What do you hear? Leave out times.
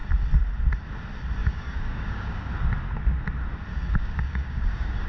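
Mountain bike descending a dirt trail: wind rumbling on the camera microphone, with the tyres crunching over dirt and the chain and frame clattering over bumps.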